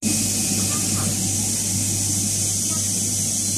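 Steady machine noise from an automatic sewing station: a constant low hum under a strong high hiss, starting abruptly a moment in and holding level throughout.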